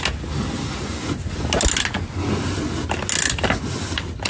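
Socket ratchet clicking in a few short bursts, about a second apart, as it turns a cap-style filter wrench to loosen the old oil filter on a Chevy Tahoe's 5.3-litre V8.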